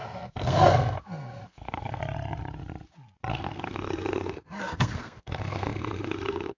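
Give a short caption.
Jaguar roaring.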